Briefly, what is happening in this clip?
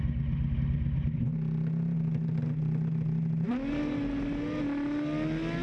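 A vehicle engine idles steadily.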